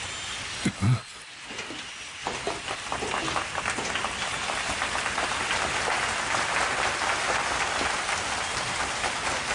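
Crowd applauding, the clapping building up from about two and a half seconds in and then holding steady. Two short low thuds come just before it.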